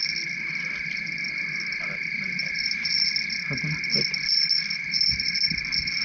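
Night chorus of crickets: a steady high trilling with a pulsing higher chirping over it. Faint low voices come through about three and a half seconds in.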